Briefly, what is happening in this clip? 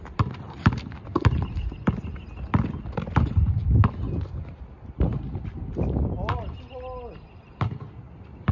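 A basketball dribbled on an outdoor asphalt court: a run of sharp bounces throughout.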